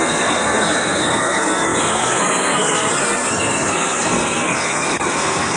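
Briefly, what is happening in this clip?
F/A-18 jet engines running on a carrier flight deck: a steady rushing noise with a faint high turbine whine that glides slowly up and down.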